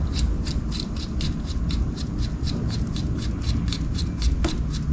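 Light, rapid clicking, about four or five ticks a second, as a threaded motorcycle gear-shift rod is turned by hand to set its length, with one sharper click near the end, over a low steady rumble.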